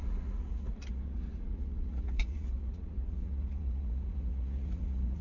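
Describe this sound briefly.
Scania R440 truck's straight-six diesel engine running steadily at low speed as the truck pulls away, heard mostly from inside the cab as a low drone.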